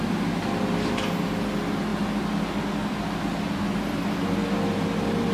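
Steady low mechanical hum with a few constant tones over a faint even hiss, the kind of hum that an aquarium hall's pumps and air handling give.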